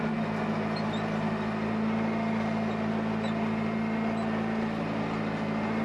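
Tractor engine running steadily under load, powering a Kuhn GA 13131 four-rotor rake while windrowing grass.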